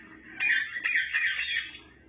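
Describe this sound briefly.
African grey parrots calling: a run of harsh squawks and screeches.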